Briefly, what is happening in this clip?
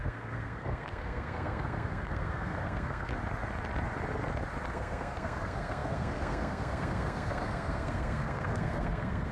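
Steady road and wind noise from cars moving alongside each other. Through it comes the low drone of an Infiniti G37's 3.7-litre V6 running with no exhaust system, after a flame tune blew the exhaust off.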